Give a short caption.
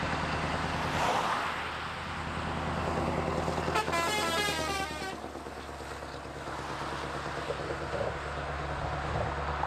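Scania 164L 580's 16-litre V8 engine running as the truck drives past.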